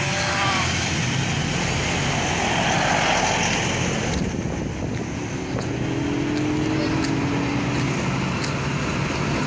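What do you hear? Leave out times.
Street traffic: motorcycle and tricycle engines running and passing on the road, with the engine note rising as vehicles speed up a couple of times.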